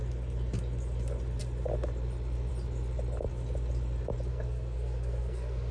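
Steady low hum of running aquarium equipment, with a few short soft knocks in the middle.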